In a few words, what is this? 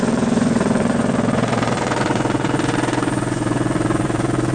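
helicopter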